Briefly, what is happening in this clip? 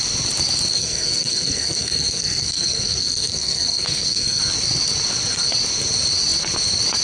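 A steady night chorus of crickets, a high pulsing trill, with scattered sharp crackles and pops from a campfire burned down to glowing embers.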